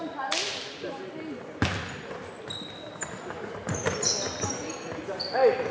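Basketball being played on a wooden sports-hall court: a sharp thud about one and a half seconds in, echoing in the hall, short high squeaks of sneakers on the floor in the second half, and players' voices calling out.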